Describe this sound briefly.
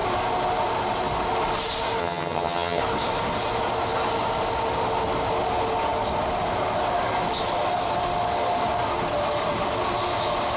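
ED4MK electric multiple unit running between stations, heard from inside a passenger car: a steady rumble of wheels on the rails with a mid-pitched whine and a few faint clicks.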